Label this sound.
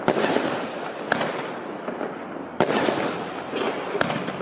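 fireworks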